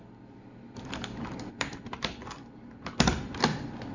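Plastic clicks and clacks of a Toshiba Satellite Pro laptop keyboard being pressed and tucked back into its case, the keys rattling under the fingers. The clicks are scattered at first, with a louder cluster a little past three seconds in.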